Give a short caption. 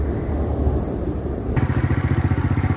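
Motorcycle engine running at low road speed with a rapid, even firing beat.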